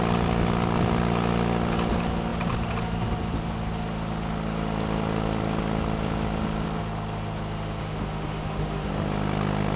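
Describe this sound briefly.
Motorcycle boxer-twin engine running steadily at cruising speed on the open road, with wind rush over the microphone.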